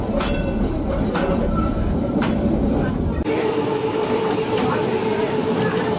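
Johnstown Traction 357 trolley car running along the track, heard from inside the cab: a heavy rumble with a sharp wheel click over a rail joint about once a second. About halfway through, the sound changes abruptly to a lighter rumble with a steady hum.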